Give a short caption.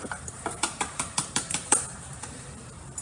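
Metal spoon clinking and scraping against a frying pan as cooked ground beef is stirred.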